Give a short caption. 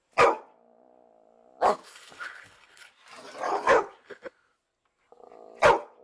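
Yellow Labrador retriever barking in play.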